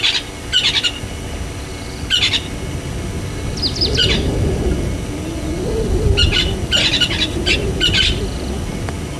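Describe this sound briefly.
Wild birds calling at a waterhole.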